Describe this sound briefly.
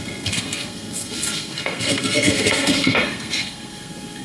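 Small metal tools being handled off to the side of the bench: clinks and scrapes.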